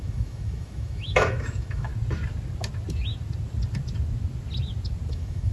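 Low wind rumble on the microphone, with a few short bird chirps and one brief clatter a little under one and a half seconds in.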